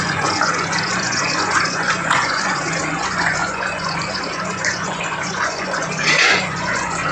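Thick curry gravy simmering in an open pan, its surface bubbling and popping softly, with a louder pop about six seconds in.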